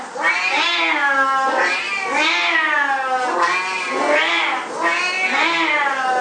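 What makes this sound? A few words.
cat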